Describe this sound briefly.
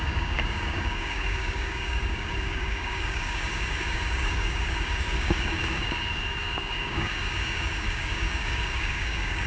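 Airflow buffeting an action camera's microphone in paraglider flight: a steady low rumble of wind noise.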